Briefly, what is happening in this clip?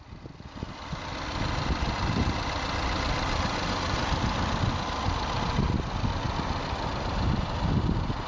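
Ford Focus ST's 2.0-litre EcoBoost turbo four-cylinder engine idling steadily with the hood open.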